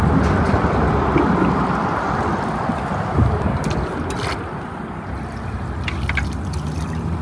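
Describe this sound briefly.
Water noise as a long-handled dip net is held in a river current, with a few light knocks.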